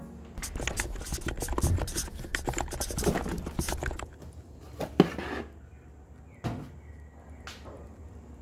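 Plastic jars and packets knocking and rustling together as a hand rummages along a crowded kitchen cupboard shelf, with one sharp click a little after five seconds. A couple of single light knocks follow near the end as a plastic jar is set down on a metal oven top.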